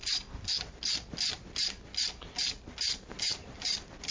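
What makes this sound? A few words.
ratchet wrench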